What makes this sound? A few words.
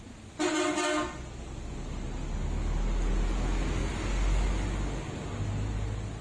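vehicle horn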